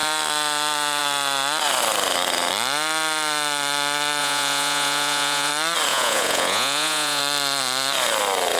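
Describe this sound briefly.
Small 25cc two-stroke NEOTEC chainsaw cutting into a log, revving up and easing back again and again.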